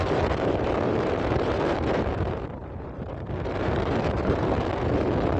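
Wind buffeting a phone microphone on a moving vehicle, over the vehicle's running noise. It eases for about a second just past the middle, then comes back as strong.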